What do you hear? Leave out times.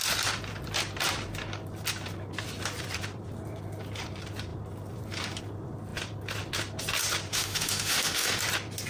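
Baking parchment crinkling and rustling in irregular bursts of sharp crackles as hands press a round of yeasted stollen dough flat on it and fold it over, with soft pats on the dough and a low steady hum underneath.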